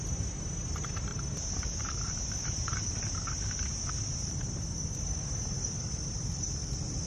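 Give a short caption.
Steady high-pitched chorus of insects buzzing.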